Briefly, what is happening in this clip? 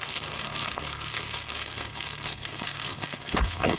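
Lambs and goats tearing at and chewing long grass at close range: a dense, continuous crackle of rustling, ripping stalks and crunching.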